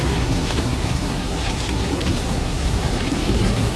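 Fire burning through a wooden building: a steady low rushing noise with faint scattered crackles.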